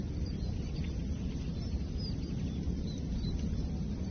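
Rural outdoor ambience: a steady high-pitched insect drone over a low wind rumble, with a few faint bird chirps.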